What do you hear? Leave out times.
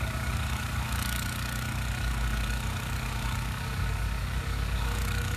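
Petrol-engined rail grinder running steadily as its abrasive wheel rough-grinds the waste metal off a fresh thermite weld on the rail.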